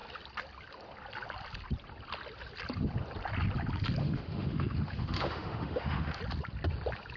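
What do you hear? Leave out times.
Water splashing and lapping against a plastic kayak hull as it is paddled, many small splashes throughout.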